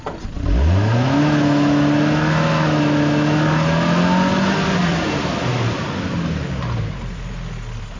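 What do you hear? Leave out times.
Maruti Gypsy 4x4's engine revving hard as the vehicle drives off on loose dirt.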